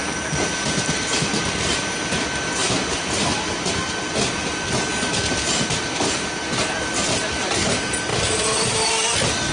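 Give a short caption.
Indian Railways ICF passenger coaches rolling slowly on the adjacent track.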